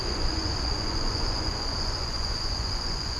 Soundscapes > Urban
Nighttime Crickets in Florida 1
A nighttime recording of crickets from an urban backyard in north Florida in December. Traffic can be heard low in the background.
crickets, florida, night, tallahassee, winter